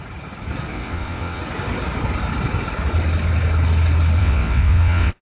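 Steady rush of a tall, thin waterfall falling down a vegetated cliff. A low rumble joins about halfway through, and the sound cuts out briefly near the end.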